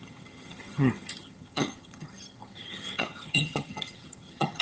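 Metal forks clinking and scraping against dinner plates as people eat: a sharp clink about one and a half seconds in, then a quick run of clinks in the second half.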